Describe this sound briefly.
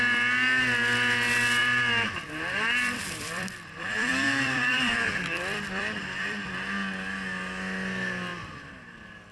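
Ski-Doo Freeride's 800 E-TEC two-stroke engine with an MBRP trail exhaust, revving up and down under load in deep powder snow.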